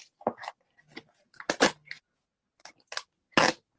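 A packet of Color Street dry nail-polish strips being torn and crinkled open by hand: a run of short, sharp crinkles and rips, the loudest near the middle and near the end.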